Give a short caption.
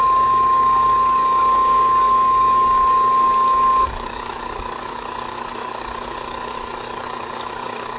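NOAA Weather Radio 1050 Hz warning alarm tone.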